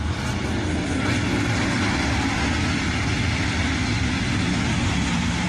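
Steady low rumble of a passing vehicle, growing louder with an added hiss about half a second in and easing off near the end.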